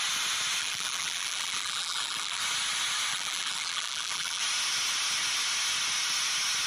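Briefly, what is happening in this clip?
Selenium JBL D220 Ti one-inch titanium compression driver playing pink noise very loud, a steady high-pitched hiss with little low end, as it is band-limited by a crossover.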